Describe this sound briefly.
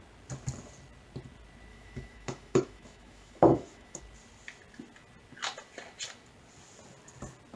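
Scattered light clicks and taps of small plastic diamond-painting drill pots being picked up, handled and set down.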